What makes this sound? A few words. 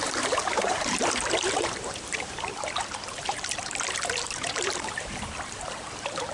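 water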